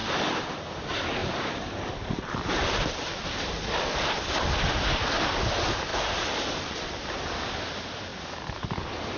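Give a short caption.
Wind buffeting the microphone while skiing, rising and falling in gusts, over the steady hiss of skis sliding on snow.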